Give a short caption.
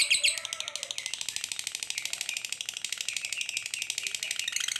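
Lovebird giving the long, rapid chattering trill called 'ngekek panjang': an unbroken run of fast, shrill, high notes.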